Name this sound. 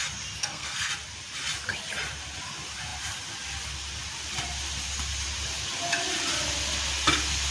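griddle pan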